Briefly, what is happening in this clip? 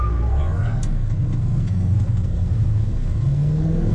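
Inside the cabin of a 1981 Camaro Z28 with a 6.0-litre LQ4 V8 and T-56 six-speed: a high whine falls slowly.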